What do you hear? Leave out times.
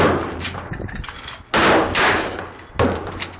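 Repeated 12-gauge blasts from an Akdal MKA 1919 semi-automatic shotgun fired at clay targets, each shot with a ringing echo, about a dozen at irregular intervals, some in quick pairs.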